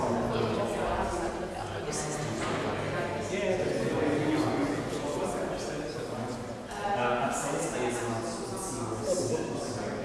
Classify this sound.
Soundscapes > Indoors